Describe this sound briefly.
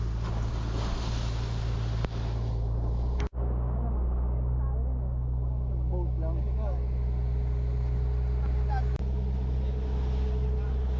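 Outrigger boat's engine running steadily, a constant low drone, with people's voices in the background.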